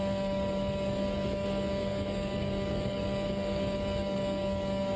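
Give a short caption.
Electric pusher motor and propeller of an HK Bixler model plane whining steadily in flight, heard from its onboard camera, with air rushing past.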